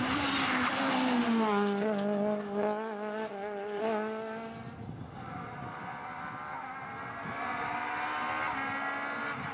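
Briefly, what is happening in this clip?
Small rally cars driven hard on a tarmac stage, with engines revving high and the pitch climbing and dropping repeatedly through the gears.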